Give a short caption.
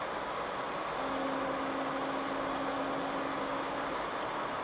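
Cabin noise of a 1989 Mercedes 300 TE 4MATIC on the move.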